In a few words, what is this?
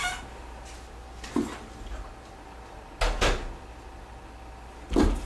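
cardboard box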